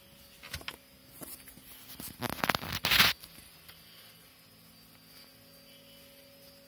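Handling noise from the hand-held camera as it is swung around: a knock about half a second in, then a short loud spell of rubbing and clicking over a faint steady hum.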